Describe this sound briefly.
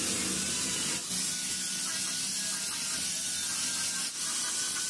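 Handheld electric power tool with a yellow sanding disc, sanding a wooden knife handle: a steady hiss of abrasive on wood over a slightly wavering motor whine.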